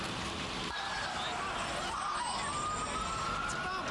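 Emergency vehicle siren wailing, its pitch sweeping and then slowly rising, over a steady wash of street noise.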